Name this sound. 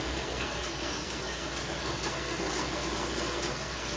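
wood lathe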